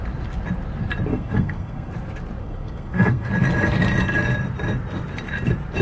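A loose brick grating against the mortar and neighbouring bricks as it is worked out of a wall by hand: a few small clicks, then a longer gritty scrape about three seconds in, and another short scrape near the end.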